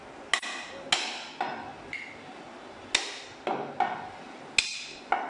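Heavy meat cleaver chopping a mutton leg through meat and bone on a round wooden chopping block: about ten sharp chops at an uneven pace, each with a brief ring.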